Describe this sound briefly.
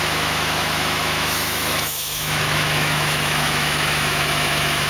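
Engine of a multi-axle heavy-haul transporter running steadily at slow speed, a constant low drone.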